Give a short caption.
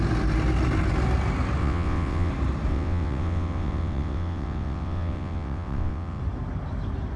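Hybrid-electric city transit bus pulling away and driving off.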